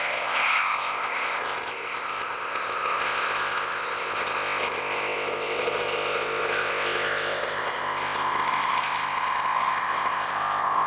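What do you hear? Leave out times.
Small engine of a radio-controlled model aircraft in flight, running steadily with a high pitch that rises and falls as it throttles and passes.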